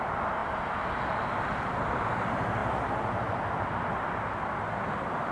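Steady outdoor background noise, an even hiss with no distinct events.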